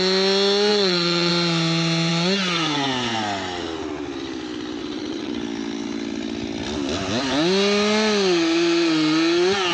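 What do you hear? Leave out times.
Stihl MS 271 two-stroke chainsaw running at full throttle while cutting through a log, its pitch sagging as the chain bites and recovering again and again.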